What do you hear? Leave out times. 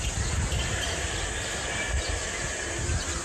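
Outdoor ambience: a steady low rumble with a few low thumps on the microphone, and faint chirping.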